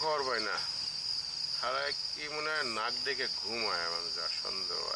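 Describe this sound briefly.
Crickets chirping steadily in a continuous high band.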